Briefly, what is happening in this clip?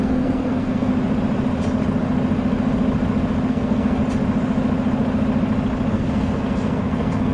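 Freightliner Cascadia semi truck under way: a steady heavy-engine drone over loud road noise. It begins abruptly.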